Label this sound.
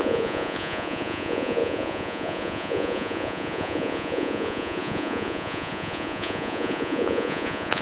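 pigeon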